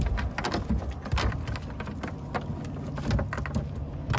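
Scattered clicks, rattles and a few sharp knocks as a cast net and its catch are picked through on a boat deck. A low steady hum joins about halfway through.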